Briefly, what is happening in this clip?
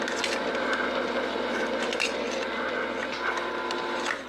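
A motorised can-opening machine whining in several stop-and-start runs as its electric motors swing a mechanical arm and an electric can opener cuts open cans of dog food.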